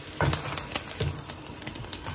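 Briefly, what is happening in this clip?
An onion slice and a dried chile de árbol frying in hot oil in a stainless steel pot: a steady sizzle full of sharp crackling pops, with a wooden spoon stirring them.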